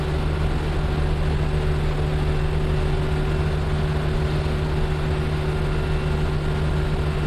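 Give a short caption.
A motor or engine running steadily in the background with an even hum.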